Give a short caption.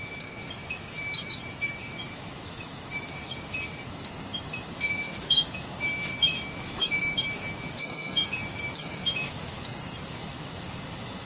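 Wind chimes ringing in an irregular pattern: a few high notes struck at random and left to ring and overlap.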